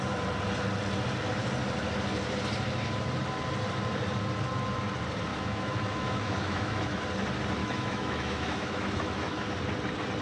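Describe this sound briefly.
A diesel-hauled passenger train passing: locomotive engines running steadily and the cars rolling on the rails.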